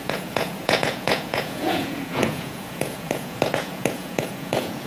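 Chalk writing on a blackboard: a string of sharp, irregular taps and short scrapes, about three a second, as the chalk strikes the board.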